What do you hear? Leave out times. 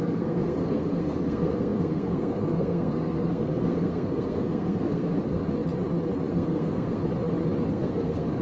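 Steady cabin noise of a jet airliner in flight, the engines and airflow heard from a window seat over the wing: an even, low-pitched roar with a faint steady hum and no change throughout.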